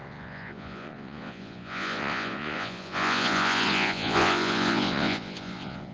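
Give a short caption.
Motocross dirt bike engines revving hard, the pitch rising and falling again and again as the riders open and close the throttle around the track and over the jumps.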